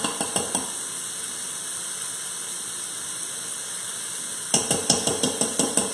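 A spoon clattering against the Instant Pot's inner pot in two quick runs of taps, one at the start and a longer one about five seconds in, as buttery spread is scooped and knocked into the pot. A steady sizzle from the pot runs underneath.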